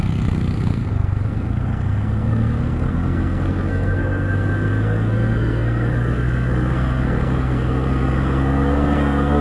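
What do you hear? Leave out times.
Engine of a Jinling 250 ATV running under way.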